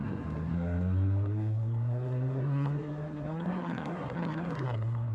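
Fiat 147's four-cylinder petrol engine through a modified, homemade exhaust, heard from inside the cabin while driving. The note rises as the car accelerates, dips briefly about halfway, climbs again, then falls away as the throttle is lifted near the end.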